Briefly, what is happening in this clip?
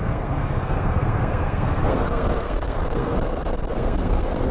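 Yamaha XMAX 300 scooter's single-cylinder engine running steadily at road speed, heard from the rider's seat with noise from the ride over it.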